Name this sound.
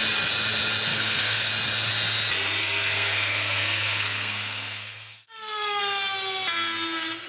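angle grinder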